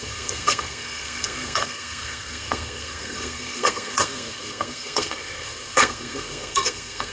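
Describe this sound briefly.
Spatula clinking and scraping against a frying pan as food is stirred on a gas camping stove: a dozen or so irregular sharp clicks.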